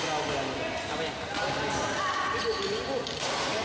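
Badminton rackets striking a shuttlecock in a doubles rally, sharp hits about one and a half to two seconds apart, ringing in a large hall.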